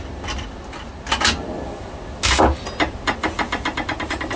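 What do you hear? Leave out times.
Small metallic clicks and knocks from a screwdriver and a sheet-metal cover plate being worked loose and lifted off a 1982 Panasonic NV-366 VCR's tape mechanism.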